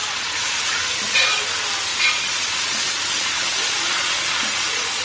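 Batter-coated chicken pieces deep-frying in hot oil with a steady sizzle, lightly browned and near done. A wooden spatula and wire skimmer turn the pieces, with two brief sharper sounds about one and two seconds in.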